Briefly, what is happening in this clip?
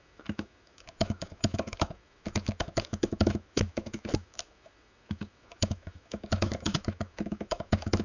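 Typing on a computer keyboard: quick runs of separate key clicks with short pauses between them, as commands are keyed in.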